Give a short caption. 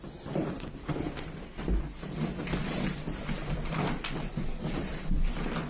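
Plastic vacuum storage bag around a compressed spring mattress rustling as the mattress is rolled up and strapped, with scattered knocks and clicks.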